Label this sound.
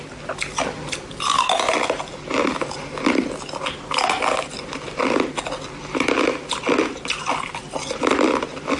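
ice chewing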